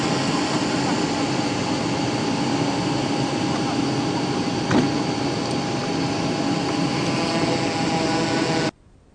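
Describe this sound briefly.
Steady whine of a jet turbine engine running, a dense set of whining tones over a rushing noise.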